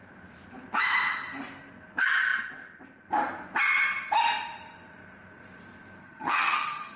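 Maltese puppy giving high-pitched play barks: six short, sharp barks, four of them close together in the middle and one more near the end.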